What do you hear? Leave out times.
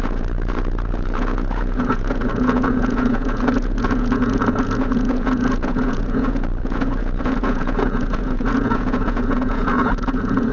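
ATV engine running steadily at a slow crawl, loud and close, with no revving.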